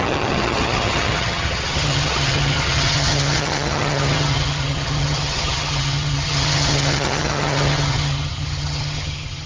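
Ocean surf washing in, the hiss of each wave swelling and ebbing about every three and a half seconds over a low steady hum, fading out near the end.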